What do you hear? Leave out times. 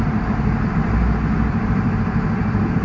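1985 Crusader Marine 270 inboard, a small-block Chevy 350 (5.7 L) V8 with a four-barrel carburettor, heard in its engine compartment.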